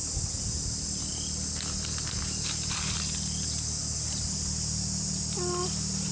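Steady high-pitched chorus of insects such as crickets, over a low steady hum, with a few scattered clicks and one short pitched call a little before five and a half seconds in.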